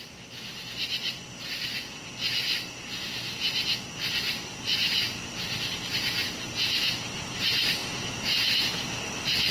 Soundscapes > Nature
Crickets Katydids and Some Windchimes 72425
Condo deck recording of katydids and crickets chirping away during a Summer evening. An occasional light breeze "activates" my wind chimes. Recorded with a Zoom H6 Essential. Edited with AVS Audio editor.
bugs, crickets, insects, katydids, wind-chimes